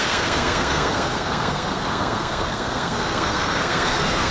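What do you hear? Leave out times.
Airflow rushing over an onboard camera on a radio-controlled glider in flight.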